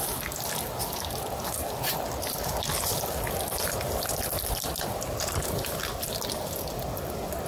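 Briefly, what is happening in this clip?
A person eating spaghetti: quiet chewing close to the microphone, with scattered light clicks of a plastic spork against the mess-kit bowl.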